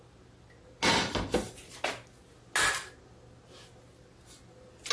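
Cookware and utensils being handled, with short sharp clatters: a quick cluster about a second in, one loud clack near three seconds, and a lighter knock near the end.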